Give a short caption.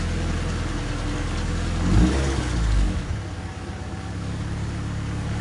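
Honda D16Y8 1.6-litre SOHC VTEC four-cylinder running at idle.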